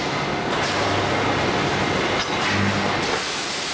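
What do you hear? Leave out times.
Wheel rim roll forming machine running, a steel strip feeding through its forming rollers.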